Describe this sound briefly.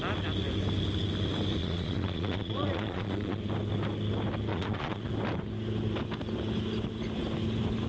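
Hino RG bus's diesel engine heard from close behind on the road, mixed with heavy wind buffeting on the microphone.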